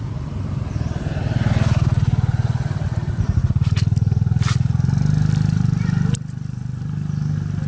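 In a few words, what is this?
engine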